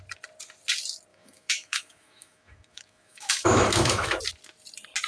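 Foil spice sachet crinkling and rustling in short scattered bursts as powdered masala is shaken and scraped out of it with a spoon, with one louder crinkle about three and a half seconds in.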